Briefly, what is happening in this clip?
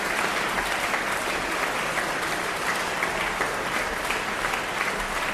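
Concert audience applauding, a dense, even clapping that holds steady throughout.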